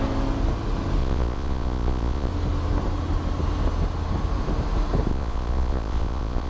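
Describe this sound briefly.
Race car engine running hard on track, its pitch climbing and falling repeatedly as it accelerates and shifts, over a loud, steady low rumble.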